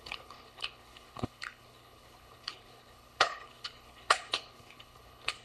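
Wet mouth sounds of someone licking sticky barbecue sauce off her fingers and eating: scattered short smacks and sucking clicks, a few louder ones in the second half.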